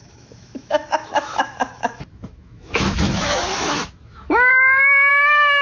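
A quick string of short cries, then a cat hisses for about a second, then one long, steady yowl of about two seconds: a cat's threat yowl, typical of two cats squaring off.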